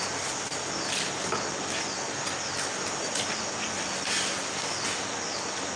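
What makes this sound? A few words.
chirping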